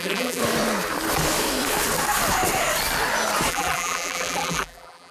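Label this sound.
woman shouting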